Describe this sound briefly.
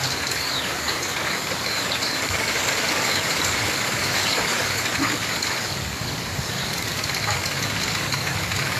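Bamboo grove moving in the wind: a steady rustling hiss of leaves.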